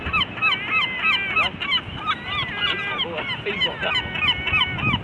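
A flock of herring gulls calling over one another while competing for food, with many short yelping calls repeated several times a second and a few longer held notes.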